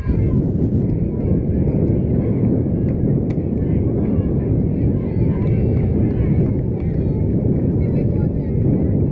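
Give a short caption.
Wind rumbling on the camera microphone, a loud steady low rumble, with faint distant voices of players and spectators.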